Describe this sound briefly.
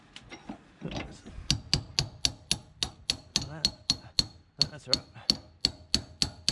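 A hand tool working on the steel leaf-spring hanger bolt: a few scattered knocks.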